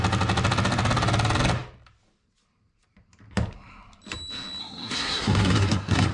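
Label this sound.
cordless drill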